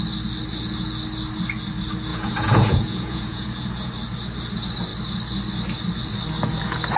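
Box turtles shifting on a stainless steel tray: a hard knock a little under two and a half seconds in and a sharper, louder knock with a short metallic ring about six and a half seconds in, against a steady high-pitched whine.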